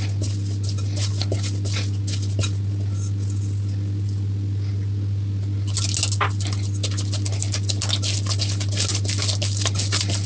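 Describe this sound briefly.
Scattered soft taps and clicks of a spatula and hands working bread dough in a glass mixing bowl, over a steady low hum.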